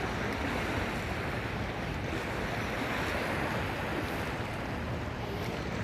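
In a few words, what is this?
ocean waves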